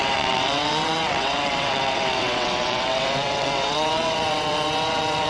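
Chainsaw engine running at high revs while cutting a fallen tree. Its pitch dips briefly twice as the chain bites into the wood, then recovers.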